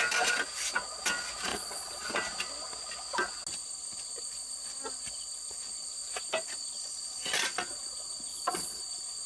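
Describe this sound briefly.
Insects chirring with a steady high tone.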